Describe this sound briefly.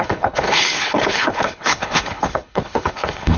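Cardboard gift boxes being handled on a tabletop.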